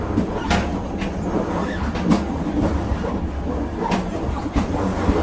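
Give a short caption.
A moving train running on the rails: a steady low rumble with irregular clicks and knocks.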